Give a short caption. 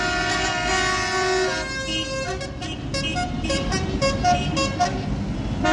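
Tractor engines running as the tractors pass.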